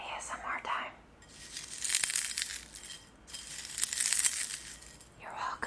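Dry, brittle microwave-crisped cucumber skins crackling and crumbling as they are crushed between fingertips, in two stretches of about two seconds each.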